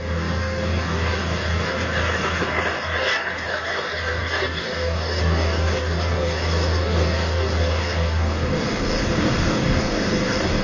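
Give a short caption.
Tractor diesel engine running steadily, pulling a heavy field roller across cultivated soil.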